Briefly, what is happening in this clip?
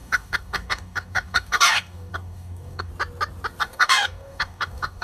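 Modern game bantam hen cackling.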